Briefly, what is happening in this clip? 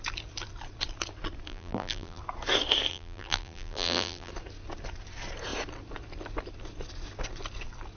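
A person biting and chewing spicy skewered octopus close to the microphone: many small wet clicks, with several louder bites spread through.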